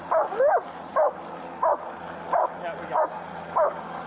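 Police K9 barking over and over in an even rhythm, about eight barks in four and a half seconds.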